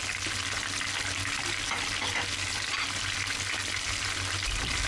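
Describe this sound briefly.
Small chika (Japanese surf smelt) deep-frying unbattered in hot oil: a steady, dense sizzle and crackle.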